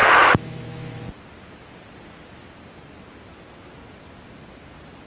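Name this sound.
aircraft radio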